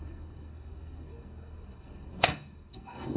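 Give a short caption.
A steel karahi being lifted off a clay wood-fired stove with a cloth.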